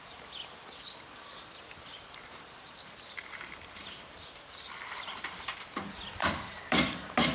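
A few short, high, arched bird chirps, then three footsteps on gritty pavement about half a second apart near the end; the steps are the loudest sounds.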